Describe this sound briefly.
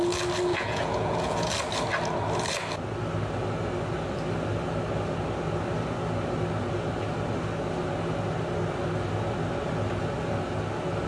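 Knife chopping salad vegetables on a cutting board, in quick irregular knocks over a steady hum.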